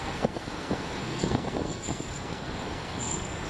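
Interior of a Milan 1928 Peter Witt tram (Ventotto) running along the street: a steady rumble of the wheels on the rails, with scattered knocks and rattles of the old car body.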